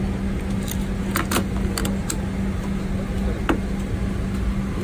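A plastic in-seat phone handset is pushed into its armrest compartment, and the lid clicks shut: a cluster of sharp clicks and knocks about a second in and one more click near four seconds. Under them is the steady rumble and hum of a Boeing 777-300 airliner cabin.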